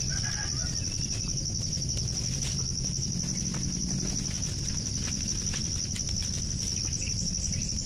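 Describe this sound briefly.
A steady high-pitched drone of insects.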